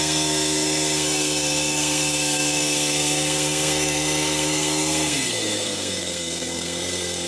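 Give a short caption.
Small 15 cc four-stroke model engine of a 1:8 scale BAT tracked dozer running at high revs.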